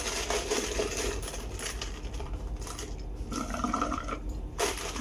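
Milk tea being slurped through a straw from a plastic cup, in two noisy sucking spells, the second with a brief steady squeaky note.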